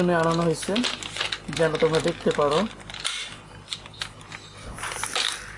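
A man's voice sounds briefly twice, over scattered sharp clicks and knocks from a hard plastic toy gun being handled. Near the end comes a short plastic scrape as the battery cover in the gun's grip is worked open.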